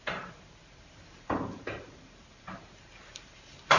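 A child's footsteps going up a staircase: a handful of separate, uneven steps, the loudest one near the end.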